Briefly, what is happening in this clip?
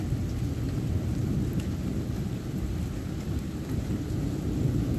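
Thunderstorm: rain falling steadily with a low rolling rumble of thunder throughout, and a few sharp ticks of drops.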